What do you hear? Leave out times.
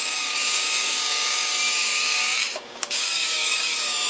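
Electric carving knife running steadily with its motor whine as the reciprocating blades saw through seat foam.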